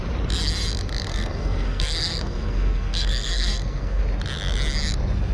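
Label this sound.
fishing reel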